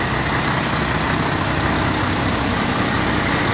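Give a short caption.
MAN 19.403 truck's 400 hp diesel engine idling steadily, with a low, even pulse.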